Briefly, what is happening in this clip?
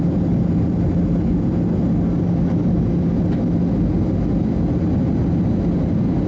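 Steady cabin noise inside an Airbus A319 on approach: a loud, even rush of engine and airflow noise with a steady low hum.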